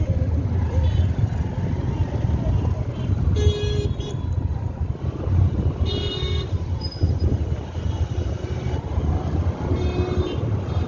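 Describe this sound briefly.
Motorbike engine running and the steady rumble of slow, dense city traffic.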